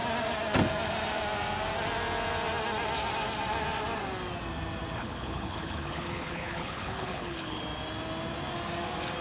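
Small quadcopter drone hovering, its propellers making a steady buzz of several tones whose pitch wavers and drops a little about three and a half seconds in. A short sharp click about half a second in.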